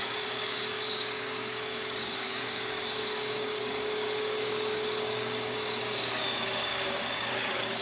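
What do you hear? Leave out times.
A handheld power joiner's electric motor running at speed with a steady high whine while it cuts joinery slots in walnut boards.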